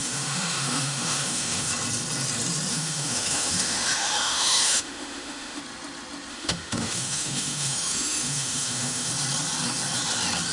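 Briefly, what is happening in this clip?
Toycen Tradesman DC belt sander deburring the edges of a finned soft-metal part: a steady gritty hiss of metal on the abrasive belt in four long passes. In three short breaks the part is lifted off and only the sander's quieter running is heard.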